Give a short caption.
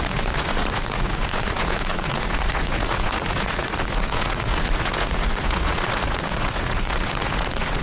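Steady rain falling, with many sharp individual drop ticks throughout.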